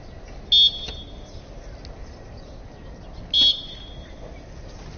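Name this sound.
beep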